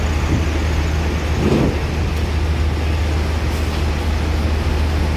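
Diesel engine of a Jetbus-bodied coach running as it moves slowly past, a steady low drone with a brief louder swell about one and a half seconds in.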